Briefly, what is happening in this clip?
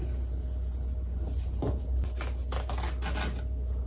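White cotton cloth being handled and shaken out.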